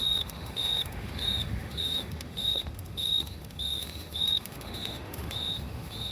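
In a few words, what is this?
cricket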